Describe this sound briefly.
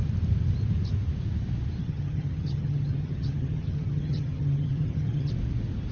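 Open-field ambience: a steady low rumble.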